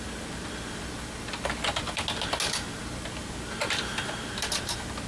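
Typing on a computer keyboard: a quick run of keystrokes starting about one and a half seconds in, then a few more single keypresses and a short burst near the end.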